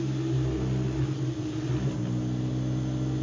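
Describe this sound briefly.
Greenworks 2000 psi electric pressure washer running steadily, feeding its surface cleaner as it sprays the plastic growing trays pushed through underneath. Its hum dips slightly now and then.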